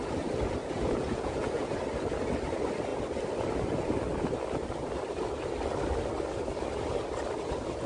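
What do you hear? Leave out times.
Steady roar of breaking surf, mixed with wind rumbling on the microphone.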